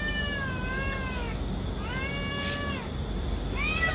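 Tabby cat yowling: three long, drawn-out calls that waver in pitch, the last one starting near the end.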